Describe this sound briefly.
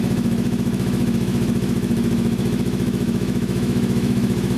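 Honda CBR500R's parallel-twin engine idling through a cheap KO Lightning slip-on exhaust with its dB killer fitted, the muffler held loosely on by hand; still really loud despite the dB killer.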